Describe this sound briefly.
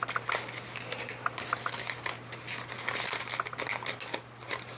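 Origami paper being folded and creased by hand: a faint, continuous stream of small crinkles and crackles as the sheet is handled and pressed flat. A steady low hum runs underneath.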